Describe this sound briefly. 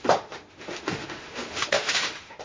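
Irregular knocks, clicks and rustles of objects being handled and moved about on a desk, as if someone is rummaging through things.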